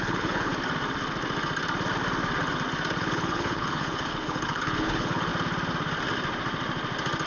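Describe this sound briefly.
Go-kart engine running on track, heard from on board: a steady drone with slight rises and falls in pitch.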